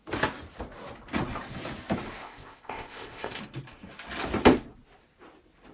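Cardboard sneaker box being opened and handled: irregular rustling and scraping of the lid and contents, with a sharp knock about four and a half seconds in.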